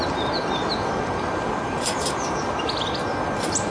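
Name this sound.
songbird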